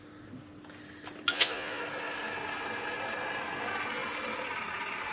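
A cordless powered caulking gun's motor and gear drive running steadily for about four seconds, pushing adhesive out of the tube. It starts with a click a second in and stops with another click near the end.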